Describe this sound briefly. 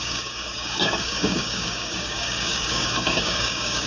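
Chopped seasonings sizzling in hot oil in an aluminium pressure-cooker pot, with a steady hiss and a wooden spoon knocking and scraping against the pot as it is stirred.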